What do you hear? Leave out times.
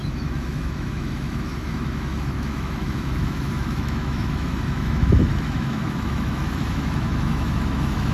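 Fendt 720 Vario tractor's six-cylinder diesel engine running steadily under load while pulling a plough, growing louder as the tractor draws near.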